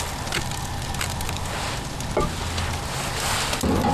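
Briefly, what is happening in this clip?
Clinks, knocks and scrapes of cookware and utensils as a saucepan and spoon are handled to serve curry into bread loaves.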